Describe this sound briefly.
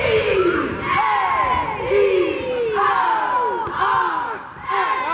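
High school cheer squad shouting a crowd-leading cheer in unison, many voices yelling chanted calls without a break. A few sharp thumps cut through.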